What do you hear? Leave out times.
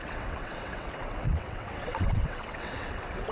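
Creek water rushing and lapping close to the microphone, with a few short low rumbles.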